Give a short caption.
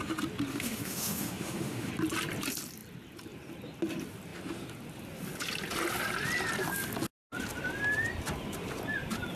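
Water poured from a plastic jug into a plastic cup.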